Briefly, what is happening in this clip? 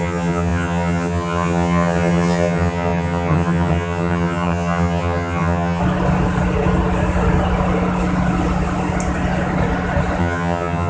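Steady drone of a ship's engine machinery heard on the open deck.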